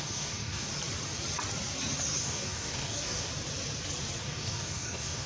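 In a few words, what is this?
ambient noise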